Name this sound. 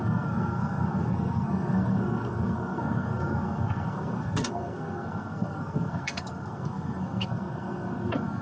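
oil can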